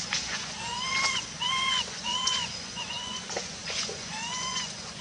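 Infant long-tailed macaque giving a run of short, high-pitched coo calls, each rising and falling, about six in all, with a short pause partway through.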